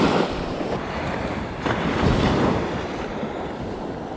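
Small surf breaking and washing up the beach, with wind buffeting the microphone; the wash swells twice, at the start and again around two seconds in.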